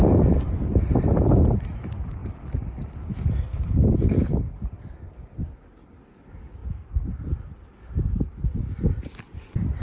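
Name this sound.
wind noise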